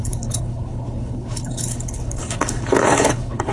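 Light clicks and clinks of costume jewelry being handled, then a short, louder crinkling rustle of a plastic zip bag about two and a half seconds in.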